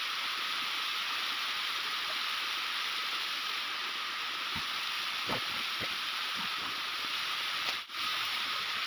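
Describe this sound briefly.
Steady rushing of a small mountain waterfall and stream, with a few faint snaps.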